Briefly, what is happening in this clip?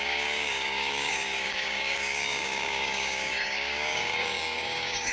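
Backpack brush cutter engine running at cutting speed as the blade swings through dry grass.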